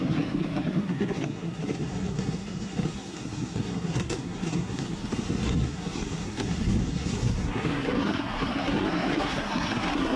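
A dog sled moving along a snow trail: wind rumbles on the microphone while the sled's runners hiss over thin snow and gravel. About two thirds of the way through the hiss grows brighter and stronger.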